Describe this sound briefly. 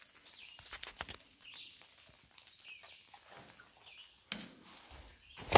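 Footsteps and scattered small clicks on debris.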